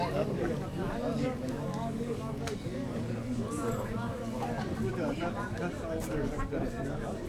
short soundwalk around the flea market, a crazy chinese (?) woman is talking to everyone in chinese but no one has a clue what she's saying
the city, the country & me: april 17, 2011